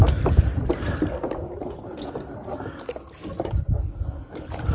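A kayak paddle dipping and splashing in the water as the fishing kayak is paddled, with scattered small knocks and clicks of gear against the hull.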